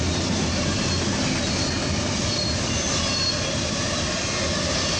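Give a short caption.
Freight train cars rolling through a grade crossing: a loud, steady rumble of steel wheels on the rails with high, wavering wheel squeal.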